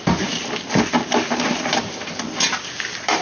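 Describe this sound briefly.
Irregular small clicks and light metallic clinks as a Phillips screwdriver backs out the power supply's retaining screws from a steel desktop PC chassis.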